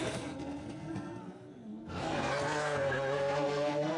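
Sports car engine revving and dying away, then, after an abrupt cut about two seconds in, a louder engine note held at a steady pitch, with tire noise.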